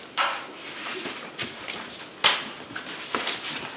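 Two sumo wrestlers grappling in a practice bout: a series of short, sharp, breathy grunts and exhalations with slaps of body contact, about half a dozen in four seconds, the loudest about halfway through.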